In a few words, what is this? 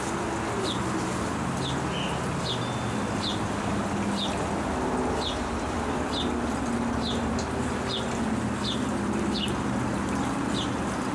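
bird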